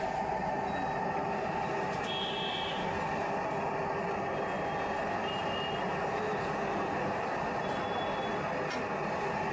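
Busy street din: a steady rumble of traffic around a roadside food stall, with short high beeps now and then, the loudest about two seconds in, and a few sharp clicks.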